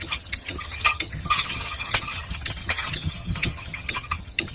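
Irregular small knocks, clicks and scraping as a silicone handle is worked by hand into a sledgehammer head.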